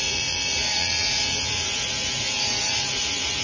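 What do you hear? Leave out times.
Electric hair clipper running with a steady buzz.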